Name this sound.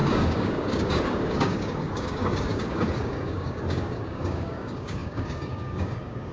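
train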